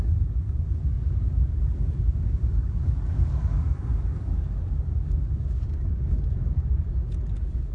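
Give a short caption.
Cabin sound of a 2010 BMW 3 Series running off the track into the grass. Engine and tyre rumble fades as the car slows from about 70 mph to a near stop.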